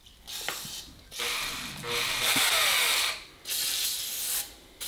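Cordless drill spinning a ball-type flex hone in an engine's cylinder bore, mixed with the hiss of an aerosol can spraying lubricant into the bore. It comes in about four short runs with brief pauses between them, the loudest about halfway through.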